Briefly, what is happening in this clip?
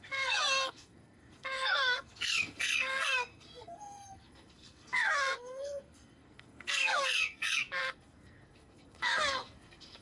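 Congo African grey parrot chicks calling.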